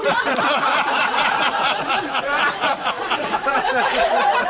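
Several people laughing and chattering over one another, with quick pulsing laughs starting suddenly at the beginning.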